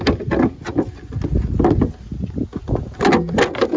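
Plastic tail-light housing of a Ford Focus being rocked and pulled against the car body to work it loose from its clips: a rapid, irregular series of knocks, clicks and creaks, loudest near the end.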